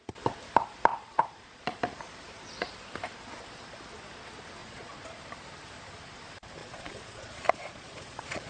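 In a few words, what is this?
mortar and pestle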